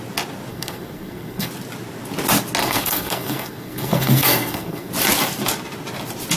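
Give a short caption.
Small loose items clicking and skittering in a desk drawer as a cat bats them around with its paw: irregular sharp taps and rattles, some in quick runs, with short pauses between.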